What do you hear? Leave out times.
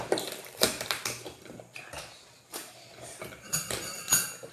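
Boiled mud crab shells cracked and pulled apart by hand, mixed with cutlery clinking against plates and a bowl: a run of irregular sharp clicks and cracks.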